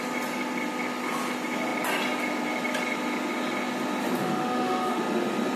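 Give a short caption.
Hydraulic power pack of a 60-ton deep-draw press (electric motor and pump) running steadily with a whining hum.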